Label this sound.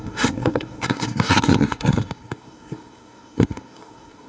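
pull chain switch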